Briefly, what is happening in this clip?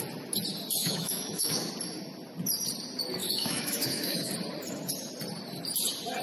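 Basketball game play.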